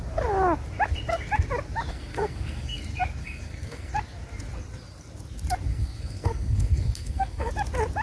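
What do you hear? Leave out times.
Birds calling: scattered short chirps.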